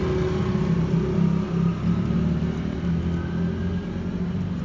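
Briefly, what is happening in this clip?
Road traffic passing close by: car and motorcycle engines swell and fade one after another, several passes in all, over a steady background rumble.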